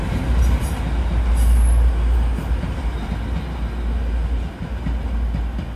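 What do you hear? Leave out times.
A train running through a station.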